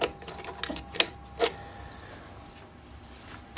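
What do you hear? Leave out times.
A bunch of keys jangling and clicking as a key is worked in a lock.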